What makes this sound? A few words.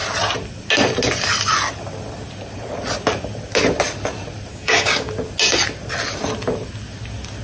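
spoon and pot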